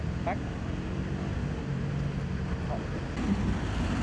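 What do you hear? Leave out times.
City road traffic: a steady wash of passing cars and engines, with people talking in the background.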